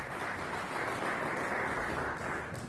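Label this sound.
audience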